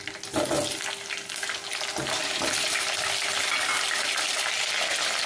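Halved potatoes dropped one at a time into hot mustard oil in a steel kadai, a few soft knocks as they land, and the frying sizzle growing louder as more pieces go in.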